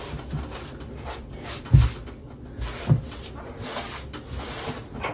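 A sponge being rubbed back and forth over a wall, a steady scratchy rubbing with two dull thumps in the middle.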